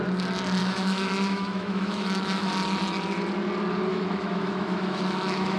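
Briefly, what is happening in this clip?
GT3 race car engines running at low, steady revs, with droning tones that drift slightly in pitch.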